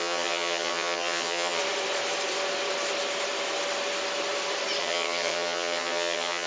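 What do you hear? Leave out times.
A handheld power tool runs steadily with a hiss and a hum, its pitch shifting slightly a couple of times.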